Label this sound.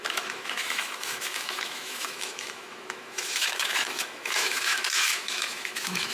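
paper money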